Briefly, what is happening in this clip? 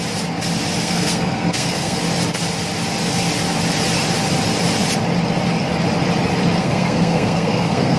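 Gravity-feed spray gun hissing as it sprays clear coat onto a motorbike body panel, held in steady passes.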